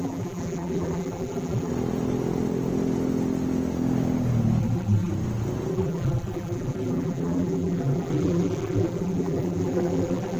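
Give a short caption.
Bajaj Pulsar 220's single-cylinder engine accelerating through the gears.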